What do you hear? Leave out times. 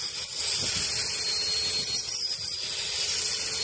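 Petrol brush cutter cutting ripe rice stalks, its small engine running continuously with a high whine that rises and falls again and again as the throttle is worked.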